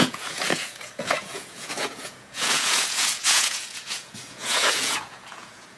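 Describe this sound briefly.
A cardboard shipping box being opened by hand: the packing tape is slit and torn, the flaps are pulled open, and paper packing crinkles, giving a run of irregular scraping, tearing and rustling noises.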